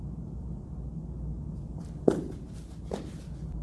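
Athlete's footfalls on artificial turf as she pushes off and hops over a mini hurdle: two sharp taps a little past halfway, the first the louder, over a steady low room hum.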